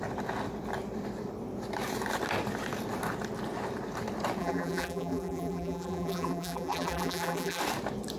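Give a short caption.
Someone crunching and chewing peanuts from an MRE trail-mix pouch, with the paper pouch crinkling and a spoon clicking against it. The crunches come scattered and uneven.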